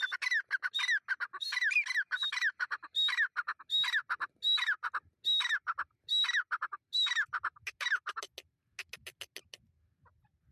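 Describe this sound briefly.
Grey francolin calling.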